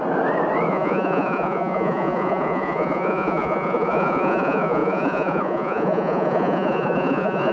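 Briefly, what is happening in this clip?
Storm noise: a steady roar of heavy rain and wind, with the wind whistling in a high tone that wavers irregularly up and down.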